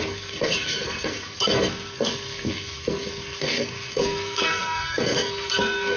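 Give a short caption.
A steel spoon stirs shallots, garlic and spices frying in oil in a large metal pot.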